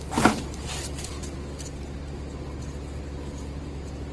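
Steady low background hum, with a short voice-like sound about half a second in.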